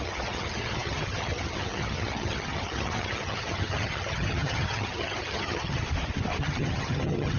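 Steady rushing noise with rustling and dull thumps as sacking and foil coverings are pulled off a lovo earth oven; the handling gets busier and louder in the second half.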